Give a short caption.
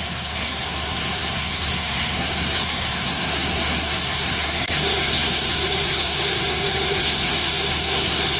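Excavator engine running steadily with a whine from its hydraulics as it powers a rock-splitter attachment set into a drill hole in the rock.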